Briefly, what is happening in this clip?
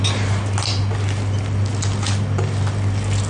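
Hand kneading soft dough in a glass bowl to work butter into it: soft squishing with scattered sharp clicks as fingers and the dough knock against the glass.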